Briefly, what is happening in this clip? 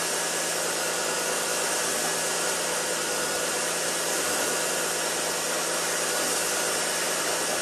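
Pressure washer running with a steady hum under the hiss of its water spray as a truck is rinsed. It cuts in abruptly and holds level.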